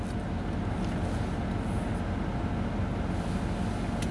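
Pickup truck engine idling, heard inside the cab as a steady low rumble, with a couple of faint clicks.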